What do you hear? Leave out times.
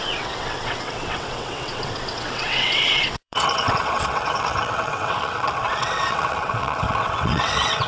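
Bird calls at a nesting colony over a steady background hiss.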